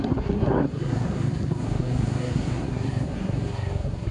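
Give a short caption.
Motorcycle engine running while riding.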